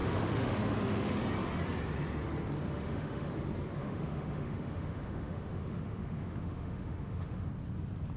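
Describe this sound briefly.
Steady low rumble of a vehicle's engine and road noise.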